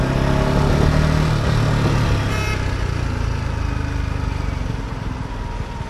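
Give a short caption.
Yamaha R125's single-cylinder four-stroke engine running while riding in city traffic, its pitch rising and falling with the throttle.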